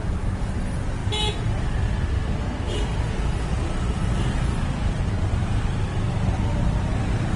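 Dense street traffic of motor scooters and cars moving slowly, a steady engine rumble, with a short horn beep about one and a half seconds in and a fainter one a second and a half later.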